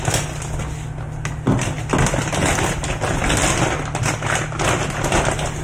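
Thin plastic bag crinkling and rustling irregularly as raw chicken is handled out of it, with a couple of sharper clicks about halfway through.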